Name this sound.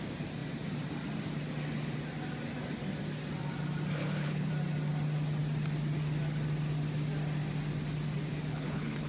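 machine hum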